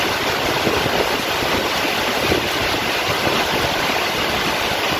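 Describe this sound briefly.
Steady rain falling, an even hiss with irregular low rumbling underneath.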